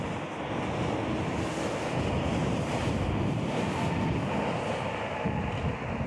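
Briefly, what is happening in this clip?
Wind rushing over the microphone together with tyre noise on rough asphalt, from an electric scooter riding at about 30 to 37 mph.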